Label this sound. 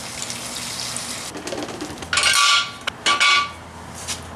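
plastic containers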